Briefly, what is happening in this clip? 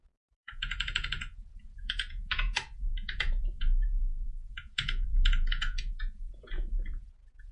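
Typing on a computer keyboard.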